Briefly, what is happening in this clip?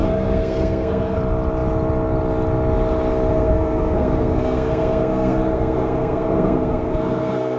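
A small open boat's outboard motor running at a steady speed.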